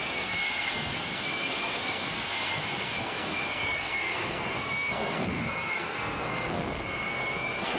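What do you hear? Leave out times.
J79 turbojet of a jet-powered semi truck running: a loud, steady rush with a high whine that wavers slowly up and down in pitch.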